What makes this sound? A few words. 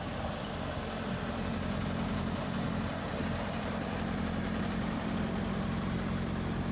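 paving machinery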